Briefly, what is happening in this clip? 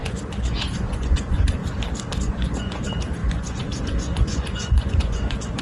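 Cat licking frozen treat cubes in a ceramic dish: faint, quick wet clicks of the tongue with occasional soft taps.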